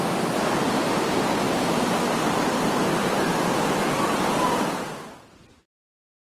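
Steady rushing of water from a waterfall and torrent in a rock gorge. It fades out about four and a half seconds in and gives way to silence.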